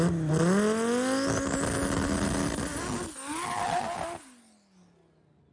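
Drag-race cars launching hard from the start line, engines climbing in pitch through the gears. About four and a half seconds in, the sound drops off sharply to a faint background.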